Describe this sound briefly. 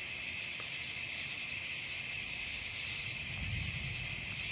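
Steady chorus of crickets chirring in two high, unbroken tones.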